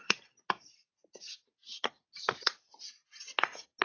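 A sheet of paper being folded and creased by hand close to the microphone: a string of sharp crackles, snaps and rustles.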